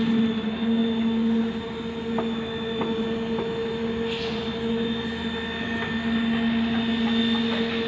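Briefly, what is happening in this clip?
A machine running with a steady, constant-pitched drone that slowly grows fainter, with a few faint clicks.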